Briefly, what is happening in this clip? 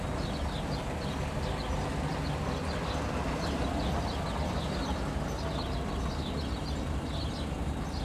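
Steady low rumble, with small birds chirping in many short, quick calls over it.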